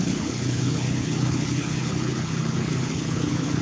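A steady low mechanical hum under a continuous hiss, unchanging in level.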